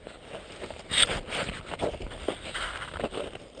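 Footsteps crunching on snow, with uneven rustling and crunching and one louder crunch about a second in.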